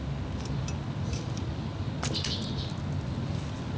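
Steady low background hum with a few faint, short clicks, and one sharper click about two and a half seconds in.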